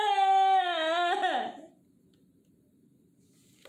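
A young child's long, drawn-out whine, high-pitched and wavering, falling slightly before it breaks off about two seconds in.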